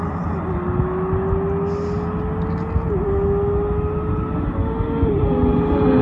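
Suzuki GSX-R1000 superbike's inline-four engine accelerating hard through the gears while still some way off, its note climbing and dipping briefly at each upshift, about three times. It grows louder near the end as it comes closer.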